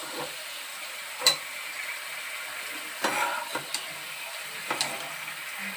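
Potato and cauliflower pieces frying with a steady sizzle in a frying pan while a steel spatula stirs them, giving a few sharp scrapes against the pan.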